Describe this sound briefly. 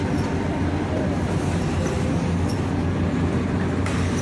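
Industrial book sewing machine running: a loud, steady mechanical clatter and hum.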